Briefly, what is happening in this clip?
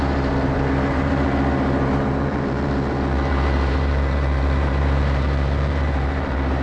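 Paramotor engine and propeller running under power.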